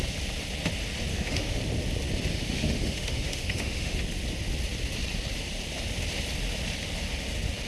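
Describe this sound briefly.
Water jets sprayed from the side of a pole-and-line tuna boat hissing onto the sea like rain, over a steady low rumble of wind and the boat's engine.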